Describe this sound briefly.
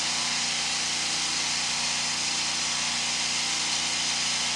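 Sewer hydro-jetting machine's engine running steadily: a constant hum with a high hiss over it.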